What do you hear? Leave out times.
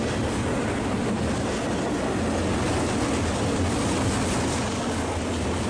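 A train rolling steadily past at close range, its wheels clattering over the rails without a break.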